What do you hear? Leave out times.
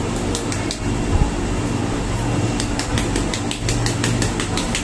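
A steady background hum throughout.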